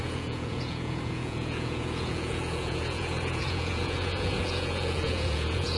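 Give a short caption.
Heavy machine's engine running with a steady low drone that swells louder a few times.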